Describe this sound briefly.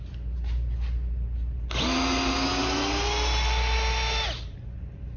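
DeWalt DCD777 brushless cordless drill in its low speed setting driving a structural screw into wood, in three runs.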